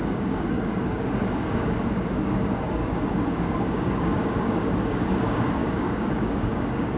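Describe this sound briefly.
New York City subway train pulling out of the station and running past at close range. Its motors whine up in pitch as it starts.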